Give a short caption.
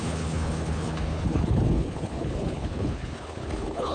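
Wind buffeting the microphone over the rush of surf, with a steady low engine-like drone underneath.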